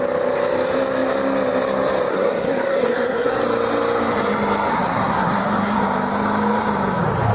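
A diesel GMC Sierra pickup's engine runs hard under heavy load as it drags a pulling sled, with black smoke from its bed stack. Its note holds steady and shifts slightly partway through. Near the end the revs drop sharply as the pull ends.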